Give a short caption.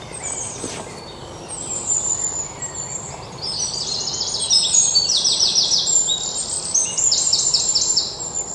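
Several forest birds calling and singing together: high chirps, short whistled notes and repeated fast trills, over a steady low background hiss.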